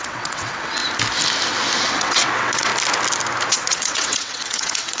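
Fingernails scratching and picking at the plastic shrink-wrap on a CD jewel case to tear it open without a knife. A soft scratchy rubbing in the first half gives way to a run of small plastic clicks and crackles.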